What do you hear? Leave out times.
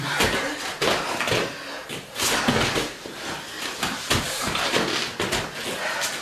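Two people doing repeated burpees on a rubber floor mat: a continuous run of thuds and slaps as hands and feet land and jump back.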